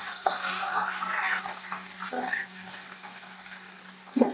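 Chopped garlic sizzling in hot oil in an aluminium kadhai, stirred with a flat metal spatula; the sizzle is loudest for the first couple of seconds, then dies down.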